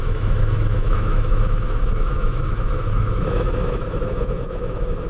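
Dark, dense drone from the "The Tomb" sound-design patch of Soundiron's Tbilat Drum Kontakt library, played on low keys. It is steady and heavy in the bass, and a brighter mid layer swells in about three and a half seconds in.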